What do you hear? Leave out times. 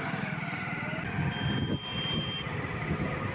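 JCB 3DX backhoe loader's diesel engine running steadily.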